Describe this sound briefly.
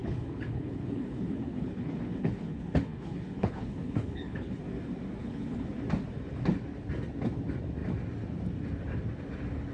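Heritage steam train's carriages running along the line, heard from an open carriage window: a steady loud rumble of wheels on rail with irregular sharp clicks.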